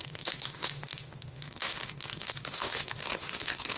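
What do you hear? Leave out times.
A hockey card pack's plastic wrapper being torn open and crinkled by hand.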